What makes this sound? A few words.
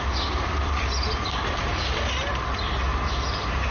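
bird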